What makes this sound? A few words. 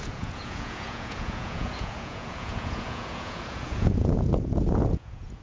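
wind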